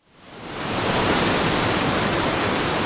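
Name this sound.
ocean waves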